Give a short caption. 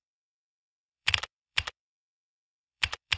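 Typing on a computer keyboard: quick runs of key clicks in bursts, with dead-silent pauses between them.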